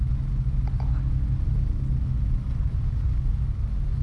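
Experimental sound-design drone: a loud, steady low rumble with faint higher tones above it and a couple of soft clicks about a second in.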